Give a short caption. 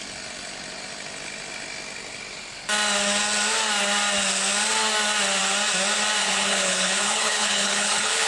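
Two-stroke chainsaw.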